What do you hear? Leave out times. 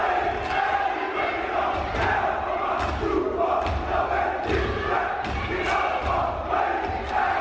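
Step team stomping and clapping in rhythm while shouting in unison, over a cheering audience.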